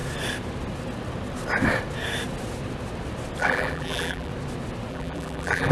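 A man breathing hard in time with the reps of a seated dumbbell shoulder press: four short, forceful breaths about two seconds apart.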